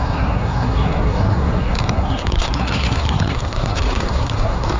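Small clear plastic bag crinkling in the hands as it is opened, the crackles coming mostly from about two seconds in.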